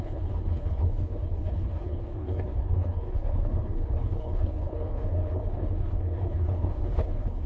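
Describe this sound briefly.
Steady low wind rumble buffeting the microphone of a camera on a moving gravel bike, with faint higher hums over it.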